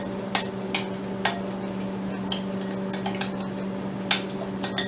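A spoon clinking against a glass mixing bowl while stirring a liquid marinade, in irregular taps about one or two a second.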